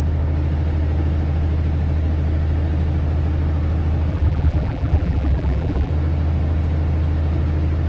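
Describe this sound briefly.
Heavy truck's diesel engine running steadily, heard from inside the cab as a constant low drone with no gear changes.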